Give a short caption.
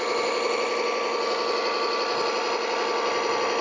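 Radio-controlled tracked dumper's drive motors and gearboxes whining steadily as it drives.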